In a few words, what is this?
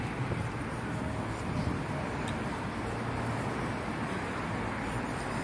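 traffic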